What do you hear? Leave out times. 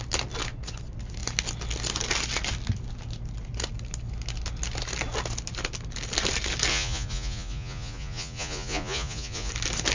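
Plastic trading-card pack wrappers crinkling and tearing open in several loud bursts, with quieter rustling of cards being handled and stacked in between.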